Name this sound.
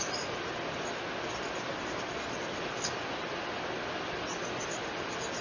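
scraping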